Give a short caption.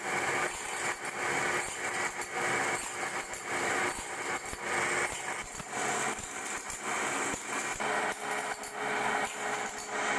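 Automatic band saw blade sharpening machine running, its abrasive grinding wheel working down the teeth of a wide sawmill band blade one after another. The grinding of stone on steel comes with a fast, even mechanical rhythm that runs steadily throughout.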